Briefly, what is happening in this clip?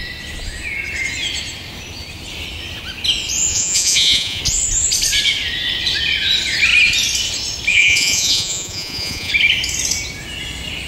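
Birds chirping and singing, many short calls overlapping in a continuous chorus.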